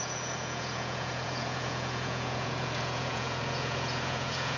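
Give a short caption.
Mobile crane's diesel engine running steadily while hoisting a steel tower.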